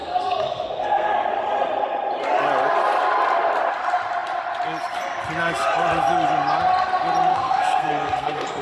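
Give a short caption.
Live basketball play on a hardwood court in a large sports hall: the ball dribbled and bouncing on the floor, with players' and coaches' voices calling out on court.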